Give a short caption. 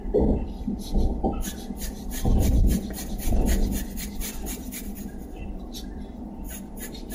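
Pencil shading on drawing paper.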